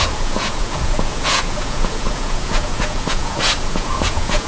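A Chihuahua sniffing intently at a fabric blanket: a string of short, quick sniffs at irregular intervals, two of them stronger, about one and a half seconds in and near the end.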